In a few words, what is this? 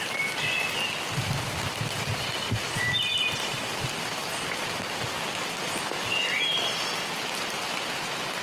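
rain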